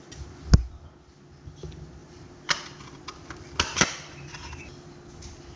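Clicks and knocks of a plastic spring-loaded mooncake press as its patterned stamp plate is fitted onto the plunger: one sharp click about a second in, then a few lighter clicks near the middle.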